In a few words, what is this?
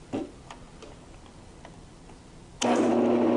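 drill press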